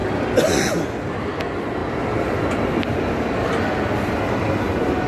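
Steady hubbub of a busy indoor shopping mall, with a short, sharp hiss about half a second in.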